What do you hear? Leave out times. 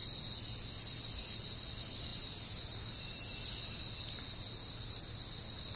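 Steady, high-pitched chorus of insects, a continuous shrill drone that holds unchanged throughout.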